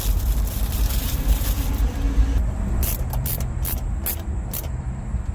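Hands fitting a metal mounting bracket to a car stereo's chassis: a rustle, then about five short, sharp clicks and taps, over a low steady hum.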